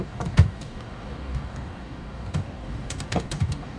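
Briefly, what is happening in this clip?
Computer keyboard typing: scattered key clicks coming in short runs with pauses between.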